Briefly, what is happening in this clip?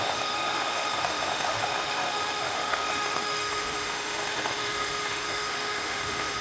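Electric mini chopper running steadily, chopping ginger: a constant high motor whine with a light rattle of ginger pieces against the blades and bowl.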